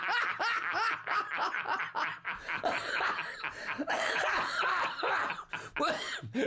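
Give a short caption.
People laughing at the punchline of a joke.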